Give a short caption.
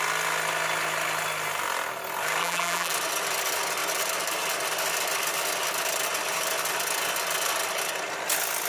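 Drill press running, its twist bit cutting into a solid copper bar held in a vise.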